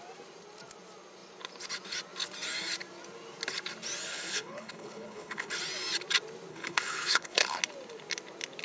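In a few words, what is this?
cordless drill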